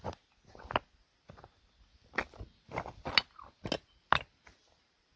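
Footsteps on loose flat stone fragments, with irregular knocks and scrapes as the stones shift and clack together underfoot, the loudest a little past the middle.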